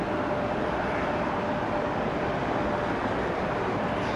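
Steady jet noise from a Boeing 717's two Rolls-Royce BR715 turbofan engines as the airliner climbs away after takeoff, with a faint steady tone in it.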